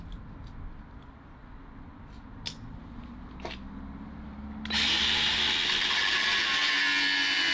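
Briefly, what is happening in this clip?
A few light clicks of tools and bolts being handled.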